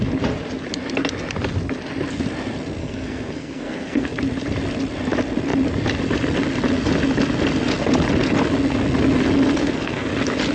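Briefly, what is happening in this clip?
Ibis Ripley mountain bike riding a dirt singletrack: knobby tyres rolling over the trail with a steady hum, and the chain and frame clattering over bumps.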